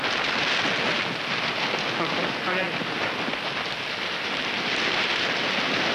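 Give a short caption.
A large plastic sheet being handled and pulled, rustling and crackling continuously.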